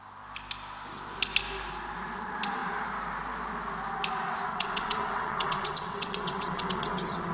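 Birds chirping: many short, high chirps, some in quick runs, over a faint outdoor ambience that fades in from silence at the start.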